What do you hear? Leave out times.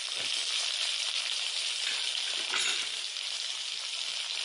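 Sliced onions frying in hot oil in a kadai, a steady sizzle.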